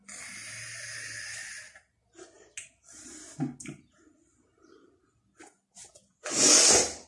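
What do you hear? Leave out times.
Breathing sounds of a person vaping: a soft exhale of vapour.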